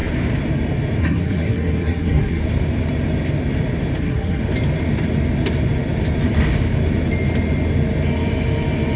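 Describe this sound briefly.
Steady low rumble of an airliner heard from inside the cabin.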